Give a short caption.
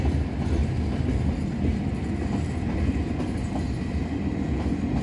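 Freight train of steel hopper wagons rolling past close by: a steady heavy rumble of wheels on rail, with a continuous clickety-clack as the wheels run over rail joints.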